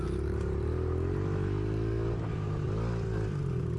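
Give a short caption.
Small four-stroke single-cylinder engine of a Honda mini dirt bike being ridden hard, revving up and dropping back several times as the throttle is worked.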